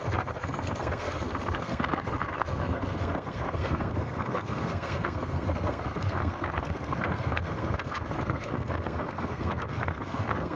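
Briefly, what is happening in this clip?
Steady wind rush over the microphone of a motor scooter riding along a road, with the scooter's running and road noise beneath it.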